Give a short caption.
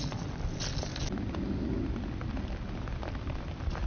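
A largemouth bass being fought on a baitcasting reel: the reel being cranked and the hooked fish splashing at the surface, over steady rain and wind on the microphone.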